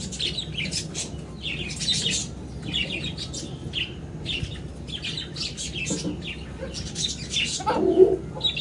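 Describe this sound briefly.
Many short, high bird chirps throughout.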